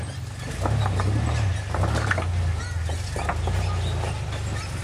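Off-road SUV engine running low and steady as the truck crawls over boulders, with scattered sharp knocks and clicks of tyres on rock.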